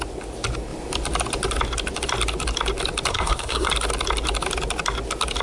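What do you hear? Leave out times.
Continuous typing on a Tokyo60 custom mechanical keyboard with Gazzew U4 Boba silent tactile switches, lubed with 205g0 and filmed, under Milkshake-clone keycaps.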